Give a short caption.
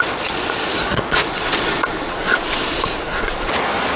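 Wood being chopped with a blade.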